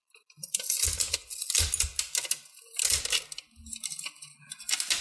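Thin black plastic protective sheet crackling and crinkling as it is peeled off a laptop's metal keyboard plate, in several short bursts of sharp clicks.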